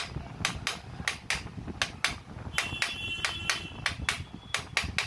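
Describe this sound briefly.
A hammer tapping on a pipe to drive a new bearing into place.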